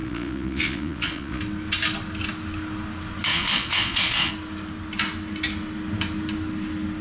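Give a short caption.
Metal tools knocking and tapping on coil-over shocks and coil springs during spring-compressor work.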